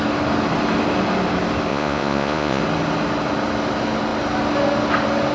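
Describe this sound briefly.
Construction-site machinery running with a steady mechanical rumble and a low hum, with a few faint clicks.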